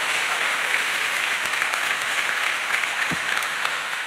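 Audience applauding: steady clapping from many hands that tails off at the very end.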